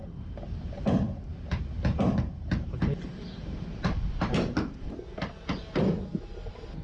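Irregular knocks and clatter as a metal paint can, its lid and a plastic paint tray are handled on a wooden plank while primer is poured and stirred, about ten sharp knocks in all.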